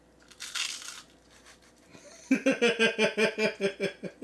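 A man laughing hard in quick, even bursts from about two and a half seconds in, after a short crunch of a bite into a crisp deep-fried chip about half a second in.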